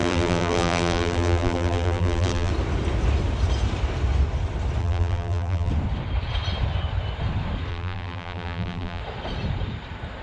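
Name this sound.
train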